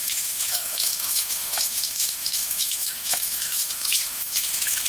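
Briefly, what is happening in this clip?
A thin stream of water pouring from a fountain bowl into a small pond, trickling and splashing steadily with many rapid drips.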